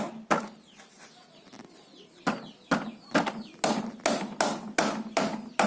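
A hand-held pebble knocking against the stones of a gravel bed in sharp clacks: two near the start, then after a short pause about ten more at roughly two a second.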